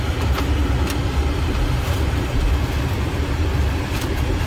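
Steady low rumble of road and tyre noise inside the cabin of a BMW i4 electric car on the move, with no engine note. There are a couple of faint clicks about half a second to a second in.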